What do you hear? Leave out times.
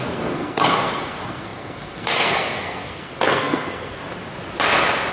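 Badminton racquets striking the shuttlecock in a doubles rally.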